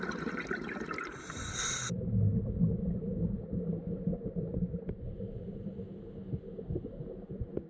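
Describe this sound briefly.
Scuba regulator breathing heard underwater: stretches of bubbling exhalation alternate with a low, muffled rumble.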